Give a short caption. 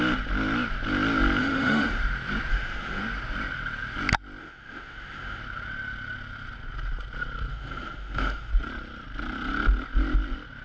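Motocross dirt bike engine heard from the rider, revving up and down as it is ridden over a rutted dirt track, with rattles and knocks from the bumps.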